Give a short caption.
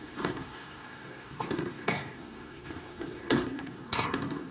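Stainless-steel spoon scraping and clanking against an aluminium wok as pounded cassava leaves are stirred: about six irregular metallic strokes, some with a brief ring, over a faint steady frying sizzle.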